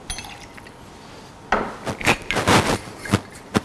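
Bartending clatter: a string of sharp clinks and knocks as metal cocktail shaker tins and bar tools are handled on the bar counter, starting a little under two seconds in.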